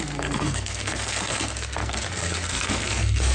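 Plastic packaging crinkling and rustling as wrapped items are handled and packed into a plastic storage bin, with many small sharp crackles.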